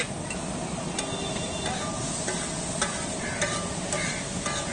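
Chopped onion, tomato and spice mix sizzling and frying on a large flat steel griddle (tawa), with a metal spatula scraping and clinking against the hot iron at irregular moments.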